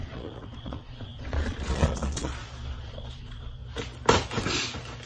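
Cardboard shipping box being handled and opened: faint rustling and scraping, with a sharp knock about three and a half seconds in.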